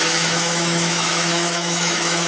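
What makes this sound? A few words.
orbital sander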